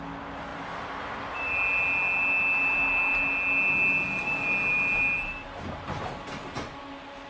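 Tram running noise heard from inside the passenger car, with a steady high-pitched squeal from about one and a half seconds in that lasts some four seconds, then a few sharp knocks near the end.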